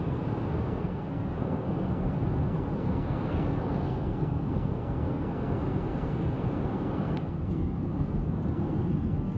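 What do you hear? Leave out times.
Steady road noise of a car driving on the highway, heard from inside the cabin.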